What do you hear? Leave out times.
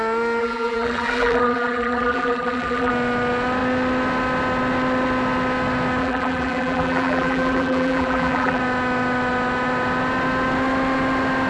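Hawk Sky RC plane's electric motor and propeller whining at a steady, high pitch under near-constant throttle, heard loud and close from the camera mounted on the plane.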